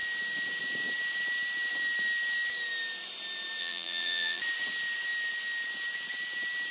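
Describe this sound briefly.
A few light knocks.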